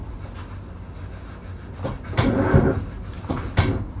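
A Datsun Go Plus that does not crank when the key is turned to start, because its battery is flat. There is no engine or starter sound, only a brief rubbing scrape about two seconds in and a sharp click near the end.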